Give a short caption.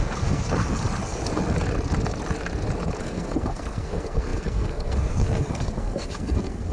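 Wind buffeting a chest-mounted GoPro's microphone as a hardtail mountain bike rolls fast down a dirt trail. Tyres crunch over the dirt, with frequent rattles and knocks from the unsuspended bike over bumps.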